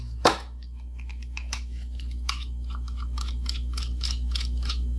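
Small precision screwdriver backing screws out of the plastic housing of a Badger paint mixer: irregular small clicks and ticks, with one sharper click about half a second in.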